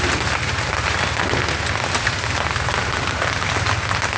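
Scattered light crackling and rustling as hands rub white powder over a dead snake's skin on a large leaf, over a faint low hum.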